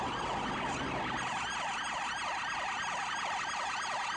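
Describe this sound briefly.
Police vehicle sirens in a convoy with road traffic noise.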